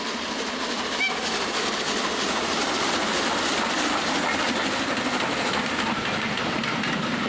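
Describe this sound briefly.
Train running on rails, wheels clicking rapidly over the rail joints in a steady clickety-clack.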